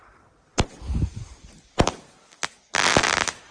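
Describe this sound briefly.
Consumer firework cake shooting after its opening fountain has burnt out.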